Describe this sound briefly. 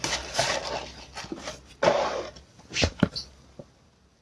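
Plastic wrapping and cardboard packaging crinkling and rustling as they are handled, in irregular bursts with a few sharp clicks.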